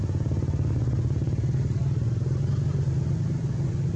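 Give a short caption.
A motor engine running steadily with a low, even hum.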